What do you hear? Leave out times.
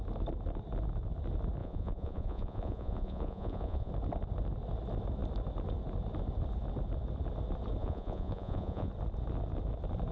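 Wind buffeting the microphone of a bike-mounted action camera on a road bike riding at speed, with steady tyre and road noise on wet asphalt and scattered small ticks and rattles.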